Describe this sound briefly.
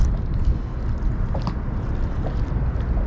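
Wind rumbling on the microphone and water lapping around a small open skiff, with a few sharp clicks.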